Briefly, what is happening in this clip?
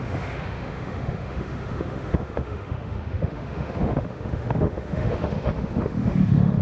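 A motorcycle tricycle's engine running while under way, swelling in bursts as it pulls, with wind buffeting and many short rattles and knocks from the ride over the concrete road.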